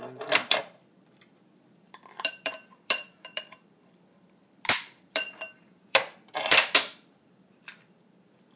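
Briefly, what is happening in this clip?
Cooked lobster claw shell being cracked and snapped apart by hand: sharp cracks and clicks, a couple on their own early on.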